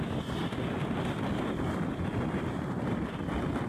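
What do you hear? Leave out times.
Steady rush of wind and road noise inside a moving non-air-conditioned ordinary bus, the bus running at speed along the highway.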